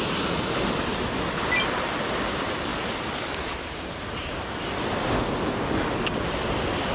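Sea waves breaking and washing over a rocky shore in a steady loud surge, with wind buffeting the microphone.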